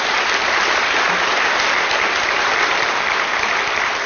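Audience applauding: a dense, even clapping from a full hall that holds steady throughout.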